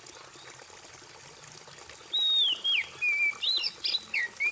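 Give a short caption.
Oriental magpie-robin (kacer) singing in bouts of quick, varied whistled phrases with short pauses between, over steadily trickling water.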